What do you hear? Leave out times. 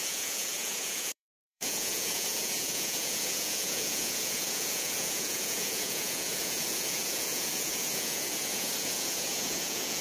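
Steady, loud rushing noise, broken by two brief dropouts where the footage is cut.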